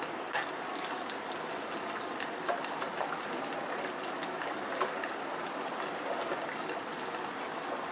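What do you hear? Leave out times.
Sliced dry fruits frying in hot ghee in a small steel saucepan: a steady sizzle.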